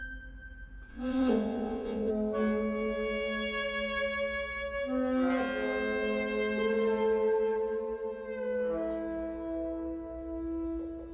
Vor dem Tunnel kommen Altsax und Tenorsax zum Spiel